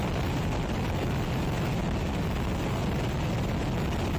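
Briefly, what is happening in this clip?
Dense barrage of fireworks explosions going off so rapidly that they merge into one loud, continuous rumble.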